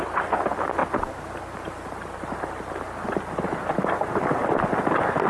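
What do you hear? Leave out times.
Horses galloping: a rapid patter of hooves on hard, dry ground.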